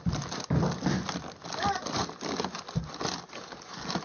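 Plastic freezer bags crinkling and rustling as frozen packages are pushed aside in a packed freezer, with a few knocks of frozen items bumping together, the loudest pair about half a second in.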